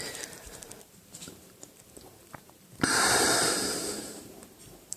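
A person's long breath out close to the microphone about three seconds in, lasting over a second and fading, with a shorter breath near the end. Before it come a few faint clicks of the handheld radio's rubber keypad buttons being pressed.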